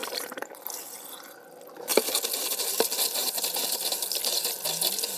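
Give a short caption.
Rice being washed by hand in a plastic bowl under a running tap: water splashing and sloshing as the grains are rubbed to rinse off their starch. The splashing comes and goes, with quieter spells.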